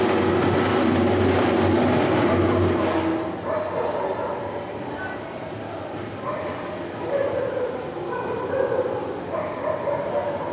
Rishikesh, Indoa, North Indian Wedding
night time, just make some noise
Rishikesh, Uttarakhand, India